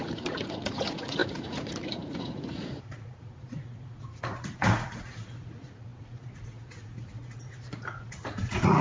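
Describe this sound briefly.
A dog barking in loud short bursts.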